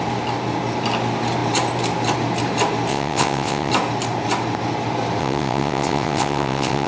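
Steady machine hum with irregular light clicks and ticks while a shop press pushes a new bearing down onto a water pump shaft.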